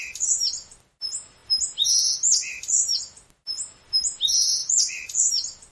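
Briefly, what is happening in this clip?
Bird chirps and whistles played as a short loop.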